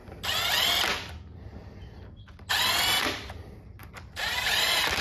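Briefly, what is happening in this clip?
Milwaukee Fuel cordless impact gun on its lowest setting, running the rear cover bolts of an LM7 5.3L V8 down snug in short bursts.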